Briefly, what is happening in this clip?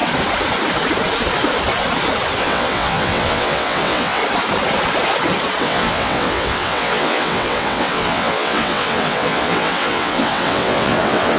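Shallow rocky stream rushing over stones in small cascades.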